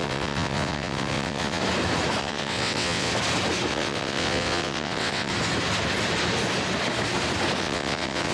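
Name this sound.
freight train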